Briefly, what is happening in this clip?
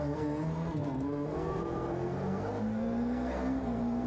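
Renault Clio Group A rally car's four-cylinder engine, heard onboard at racing speed.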